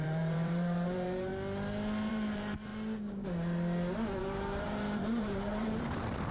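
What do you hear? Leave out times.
A drift car's engine heard from inside the cabin.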